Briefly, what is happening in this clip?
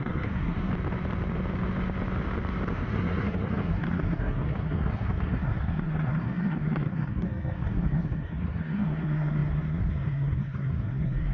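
Maserati Birdcage race car engine heard from its open cockpit at speed.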